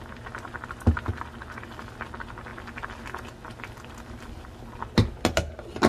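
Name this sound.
boiling soup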